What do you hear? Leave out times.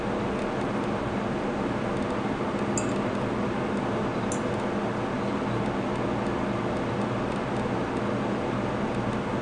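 Steady mechanical room hum.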